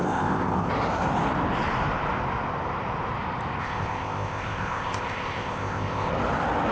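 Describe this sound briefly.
Motorway traffic passing.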